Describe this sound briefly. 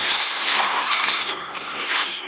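HSP Brontosaurus Pro brushless RC monster truck being driven over asphalt: a high-pitched motor whine and tyre hiss that rise and fall with the throttle.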